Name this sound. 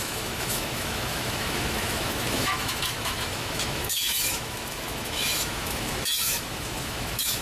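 cooking utensils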